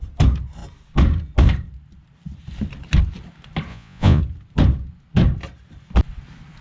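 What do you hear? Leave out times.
A metal furnace vent sleeve being knocked into a hole through the wall.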